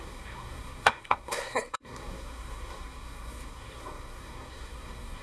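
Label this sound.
mug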